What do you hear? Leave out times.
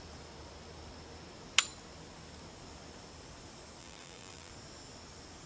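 A few sharp, isolated clicks over a faint steady hiss.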